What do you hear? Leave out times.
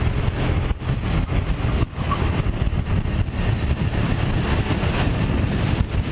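Sodi RT8 rental kart's single-cylinder four-stroke engine heard from the driver's seat at racing speed, its pitch rising and falling as the kart accelerates along the straights and lifts for the corners, under a steady rush of wind noise.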